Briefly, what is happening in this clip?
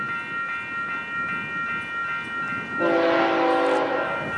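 Union Pacific GE diesel locomotive approaching and sounding its air horn in five blasts. The last four go long, long, short, long, the grade-crossing signal.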